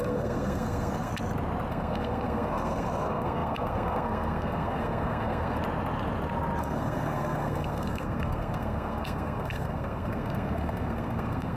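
Steady low rumble of a car engine idling, with a few faint clicks.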